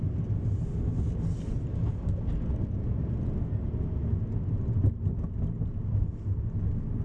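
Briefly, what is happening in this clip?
Car driving slowly, heard from inside the cabin: a steady low engine and road rumble.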